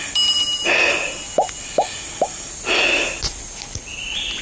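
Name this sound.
plop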